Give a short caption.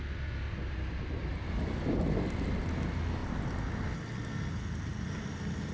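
Large adventure motorcycle engine running at a steady pace on a dirt trail, its low engine note under a dense rushing noise.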